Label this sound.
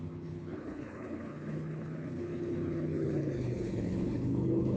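jet boat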